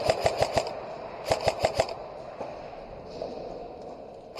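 Airsoft gun firing rapid full-auto bursts, about seven shots a second: a burst that stops just under a second in, another about one and a half seconds in, and a short one at the very end.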